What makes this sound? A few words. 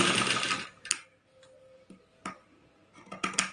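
sewing machine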